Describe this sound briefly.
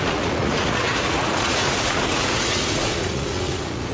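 Kobelco excavator's diesel engine running steadily with a constant low hum while its demolition grapple rips into a masonry wall.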